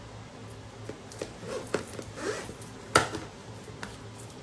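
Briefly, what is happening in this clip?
Rustling and handling noises with scattered clicks.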